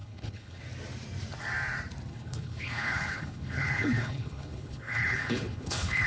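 A bird calling five times, short harsh calls about a second apart.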